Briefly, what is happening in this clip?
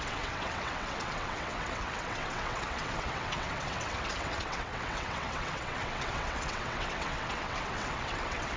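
Steady rain falling: an even hiss of rain, with many sharp ticks of single drops landing throughout.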